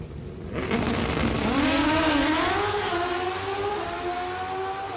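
Two Pro Stock drag-racing motorcycles launching from the starting line at full throttle, starting abruptly about a second in. The engine pitch climbs with a couple of brief drops at gear changes, then holds high and slowly fades as the bikes pull away down the track.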